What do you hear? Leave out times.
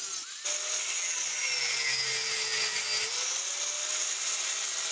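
Angle grinder with a thin cut-off disc cutting through the bolts that hold a bench vise jaw: a high motor whine over a grinding hiss, its pitch dipping and recovering again and again as the disc bites into the metal.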